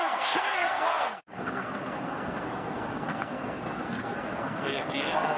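Football stadium crowd noise, a steady din of many voices, broken by a sudden cut about one and a half seconds in, after which a lower, steadier crowd din carries on.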